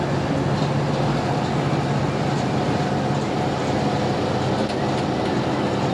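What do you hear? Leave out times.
Tracked rice combine harvester running steadily while cutting lodged, flattened rice: its engine and threshing machinery make one continuous loud hum.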